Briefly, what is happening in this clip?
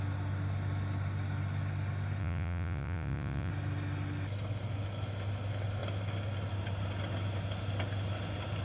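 Motor grader's diesel engine running steadily under load as its blade pushes and spreads gravel.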